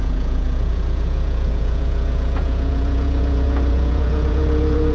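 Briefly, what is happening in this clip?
CAT 426 backhoe's diesel engine running steadily under the operator.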